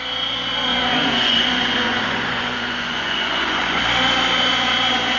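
Align T-Rex 700 radio-controlled helicopter flying low past, a steady high whine over the whir of its main rotor. It swells about half a second in and is loudest as it passes close, around three and a half seconds in.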